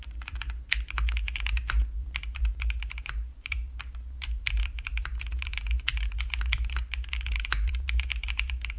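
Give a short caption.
Fast, continuous typing on an aluminium-top QK60 mechanical keyboard with stock Emogogo Hybrid Black switches, an FR4 plate with plate foam and DMK keycaps.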